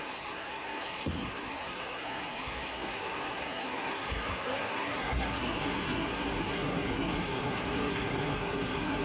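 Tahini-making machinery running: a steady mechanical whir and hiss that grows a little louder, with a soft knock about a second in and another past the middle.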